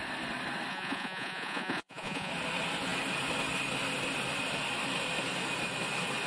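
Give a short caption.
Old bandsaw sawmill running steadily.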